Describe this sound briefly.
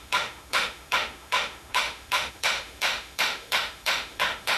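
Small hammer peening over the ends of cut-down quarter-inch soft-steel bolts, used as homemade rivets to fix a wooden handle to a crosscut saw blade.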